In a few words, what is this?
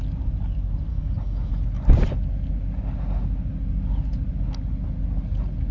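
boat engine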